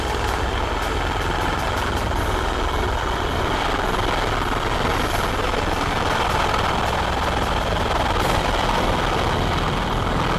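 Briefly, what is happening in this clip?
CV-22 Osprey tilt-rotor hovering low in helicopter mode, rotors tilted upright: its two proprotors and turboshaft engines running with a steady, loud, deep rotor noise.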